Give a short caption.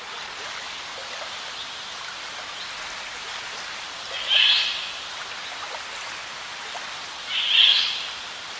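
Soft, steady lapping and trickling of small waves at a lakeshore.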